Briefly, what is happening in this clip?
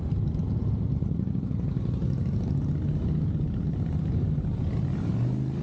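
Honda NC750X's parallel-twin engine running at low road speed with wind and road noise.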